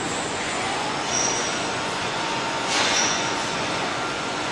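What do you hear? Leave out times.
Steady running noise of an automated car-body conveyor and transfer lift.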